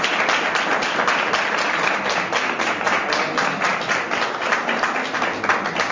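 Audience applauding, a dense patter of hand claps.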